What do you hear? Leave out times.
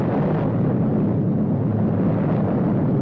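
Loud, steady rumble of an explosion on the film soundtrack, a continuous low roar with no breaks, laid over footage of the first atomic bomb's fireball and cloud.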